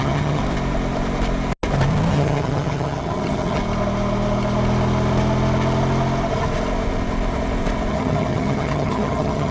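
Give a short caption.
Honda VT250F's V-twin engine running as the motorcycle is ridden, heard from on the bike.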